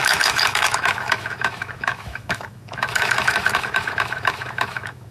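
Homemade LEGO vacuum engine running fast, its plastic parts clattering in a rapid stream of clicks. The clatter comes in two spells of about two seconds each, with a short break between, and thins to a few scattered clicks near the end.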